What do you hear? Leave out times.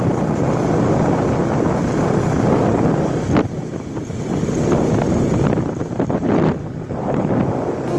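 Wind rushing over the microphone of a phone carried on a moving motorcycle.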